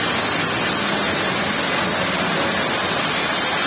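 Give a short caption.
High-pressure washer jets spraying water against a semi-trailer's body.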